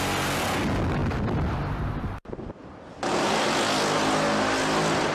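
20 mm Phalanx CIWS Gatling gun firing a long continuous burst, a rapid buzzing roar that is cut off abruptly about two seconds in. A second long burst of rapid gunfire follows about a second later and trails off near the end.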